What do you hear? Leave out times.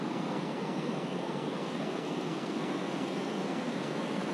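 Steady rushing of whitewater pouring over a rock ledge and through river rapids.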